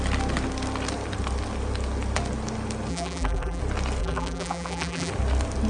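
Spätzle and sliced onions frying in butter in a pan over medium-high heat: a steady sizzle with many small crackles and pops.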